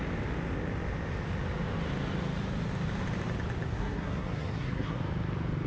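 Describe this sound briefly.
Highway traffic passing close by: motorcycles, motorcycle tricycles and cars going past, over a steady, loud road rumble.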